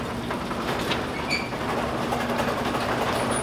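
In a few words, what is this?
garage door opener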